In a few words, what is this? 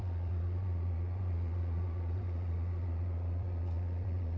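commuter train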